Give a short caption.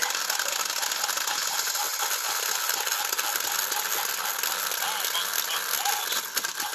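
Two battery-powered toy train engines whirring steadily as they push head to head, their motors and gearing straining with a faint regular clicking.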